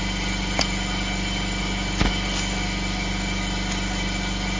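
Steady mechanical hum with two short sharp metallic clicks, about a second in and about two seconds in, as a valve spring compressor is set in position on a valve spring of a BMW M73 V12 cylinder head.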